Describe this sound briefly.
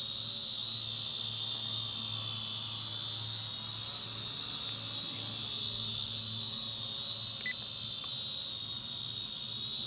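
Syma X5UW quadcopter's four small motors and propellers whining steadily at a high pitch.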